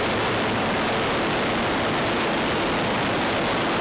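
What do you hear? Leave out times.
Onboard sound of a 1400 mm FMS Cessna 182 model plane's electric motor and propeller through the takeoff and climb.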